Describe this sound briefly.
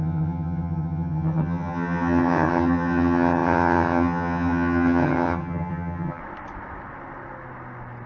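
Audi RS5's 2.9-litre twin-turbo V6 engine.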